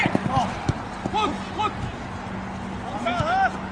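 Short shouts and calls from players and spectators on a football pitch, coming in quick bursts, with sharp thuds of the ball being kicked near the start.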